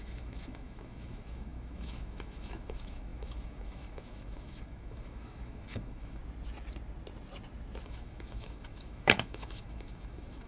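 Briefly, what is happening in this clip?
Football trading cards handled by hand: soft sliding and light taps of card stock as a stack is flipped through.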